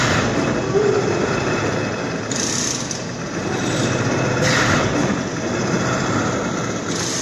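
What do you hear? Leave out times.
Horizontal veneer slicer running, its flitch carriage moving back and forth past the knife over a steady machine drone.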